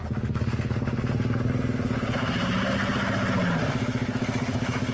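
A vehicle engine running close by at a steady speed with a fast, even beat; around the middle a second engine tone rises and falls briefly, over a rushing hiss.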